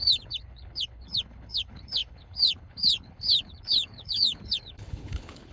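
Day-old baby chicks peeping in a cardboard shipping box: loud, high-pitched chirps, each rising then falling, about three a second, stopping about four and a half seconds in. After that comes a rustling as the cardboard box is handled.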